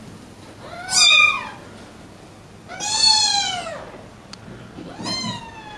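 Kittens meowing: three high-pitched meows about two seconds apart, the middle one the longest.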